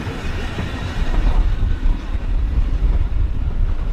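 Vintage passenger carriages, including a teak-bodied Metropolitan Railway coach, rolling slowly past along the platform as the steam-hauled train comes in, with a steady running noise and a low rumble that grows louder about half a second in.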